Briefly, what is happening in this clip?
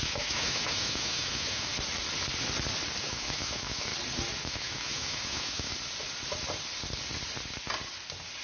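Basil leaves, garlic and ginger sizzling in hot oil in a wok, with a utensil stirring and knocking against the pan.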